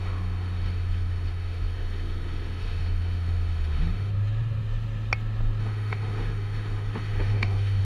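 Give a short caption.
Car engine running at speed heard from inside a stripped-out race car's cabin, its steady hum stepping in pitch a few times.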